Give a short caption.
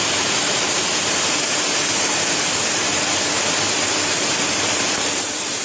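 Steady, loud rushing noise of machinery on a PVC pipe production line, with a faint steady hum under it.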